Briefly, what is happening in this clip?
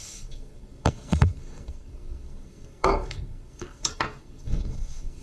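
Hard objects knocking and clattering as they are picked up and set down on a hard surface, about five sharp knocks in all.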